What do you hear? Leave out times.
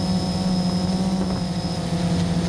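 Electric motors and propellers of an FPV drone buzzing steadily in flight, heard from its onboard camera, the pitch wavering slightly as the throttle shifts.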